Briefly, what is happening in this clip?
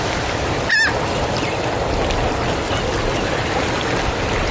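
Gulls calling over the steady wash of gentle surf on a sandy shore.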